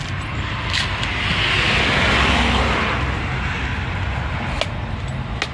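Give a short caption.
A large knife cutting into the fibrous husk of palmyra (sugar) palm fruit, with a few sharp separate strikes.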